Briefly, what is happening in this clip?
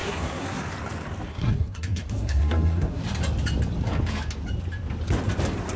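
Small boat hull being dragged on a chain over a gravel road, a steady scraping and grinding with scattered clicks of stones, over a truck's engine running low.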